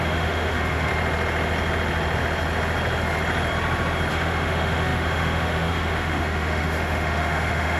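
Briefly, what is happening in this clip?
LS compact tractor's diesel engine running steadily under load, with a steady high whine over it, while the front-loader grapple carries a saw log.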